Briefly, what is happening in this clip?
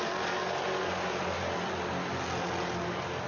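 A pack of oval-track stock cars racing past, their engines together loud and continuous.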